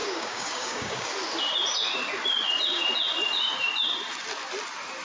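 A songbird singing a phrase of short, clear, repeated high notes, a few a second, for about two and a half seconds, over a steady background hiss.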